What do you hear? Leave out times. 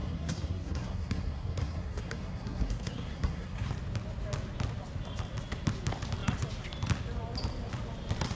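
Basketball bouncing on a hard outdoor court during a game, irregular thuds, with players' voices calling out in the background.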